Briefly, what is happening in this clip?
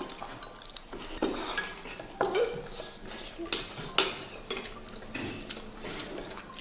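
Chopsticks clicking and scraping against porcelain rice bowls and serving dishes during a family meal, in scattered, irregular clinks.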